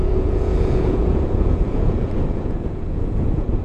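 Wind rushing over the microphone of a moving Yamaha Lexi 155 scooter, with road noise underneath; a steady hum fades out about a second in.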